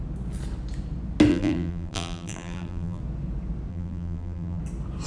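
A plastic drink bottle set down on the countertop with one sharp knock about a second in, over a steady low hum, followed by a few short breathy hisses.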